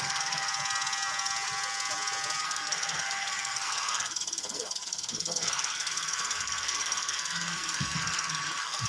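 Electric hair trimmer running with a faint, steady motor buzz as it trims hair, its tone changing briefly about halfway through.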